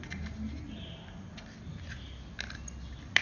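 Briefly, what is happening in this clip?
Sharp plastic clicks and snaps as a universal power-window rocker switch is pressed into its plastic housing and clips into place.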